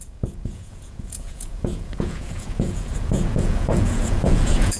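Marker pen writing on a whiteboard: a string of short, irregular taps and strokes.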